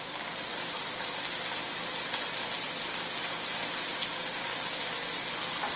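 Garlic butter and olive oil sizzling steadily in a hot nonstick fry pan, with a fine crackle; diced red onion is frying in it by the second half.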